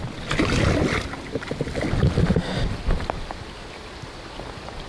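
Water splashing and sloshing at a kayak's side as a largemouth bass is let go, with a few knocks of handling against the hull. It settles to a steady, quieter wash of water about three seconds in.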